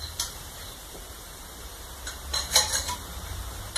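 A few light metallic clinks and taps from the metal parts of a motorcycle front fork being handled during reassembly, with a quick cluster of them, the loudest, about two and a half to three seconds in.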